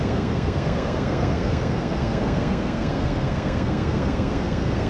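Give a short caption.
Steady rushing of whitewater from the waterfall and rapids below, an even roar that does not change, with wind buffeting the microphone.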